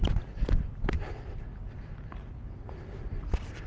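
Tennis balls being struck by rackets and bouncing during a groundstroke rally: a few sharp, irregularly spaced pops, the loudest about three and a half seconds in.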